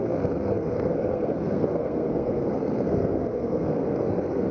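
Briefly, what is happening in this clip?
Steady in-flight noise heard from on board a Raptor 1600 FPV model plane: its electric motor and propeller running evenly, mixed with air rushing past.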